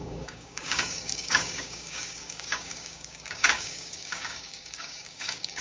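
Scrambled eggs frying in a pan on an electric stove burner: faint sizzling with irregular small crackles and pops.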